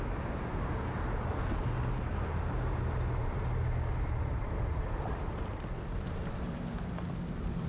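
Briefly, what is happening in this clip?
City road traffic heard from a moving bicycle: the engines and tyres of nearby cars and buses running, with wind rumbling on the microphone.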